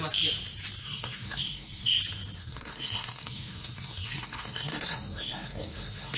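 Crickets chirring steadily in a continuous high trill, with a few short clicks and knocks around the middle and one sharper click a little past halfway.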